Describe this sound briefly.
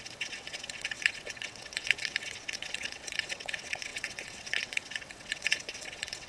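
Underwater ambience picked up by a GoPro in its waterproof housing: a dense, continuous crackle of small irregular clicks, with louder sharp clicks scattered throughout.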